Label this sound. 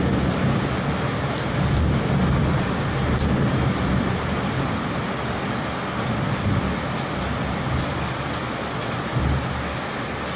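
thunderstorm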